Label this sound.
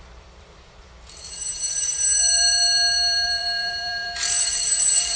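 bell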